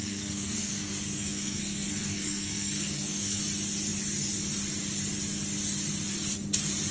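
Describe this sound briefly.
Steady hiss of compressed air and a low hum inside a paint spray booth while a gravity-feed spray gun sprays paint onto a car's door jamb, with the booth's ventilation running.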